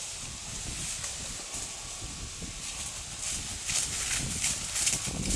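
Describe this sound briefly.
Hoofbeats of a horse stepping over dry leaf litter and soft dirt.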